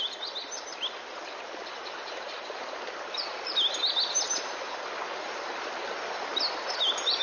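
Nature-ambience recording of flowing water, a steady rushing hiss, with a bird chirping in three short runs of quick falling notes a few seconds apart. It grows gradually louder toward the end.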